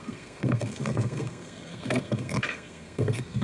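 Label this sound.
knocks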